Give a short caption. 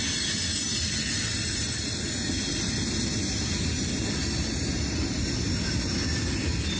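Loaded covered hopper cars of a CSX freight train rolling past, their wheels screeching on the rails: several high, steady squealing tones over a continuous low rumble of wheels and cars.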